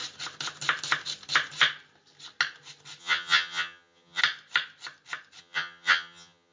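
Knife slicing an onion on a cutting board: quick runs of sharp chops against the board with short pauses between them, stopping about a second before the end.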